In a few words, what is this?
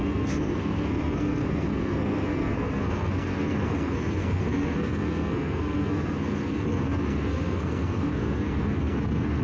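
excavator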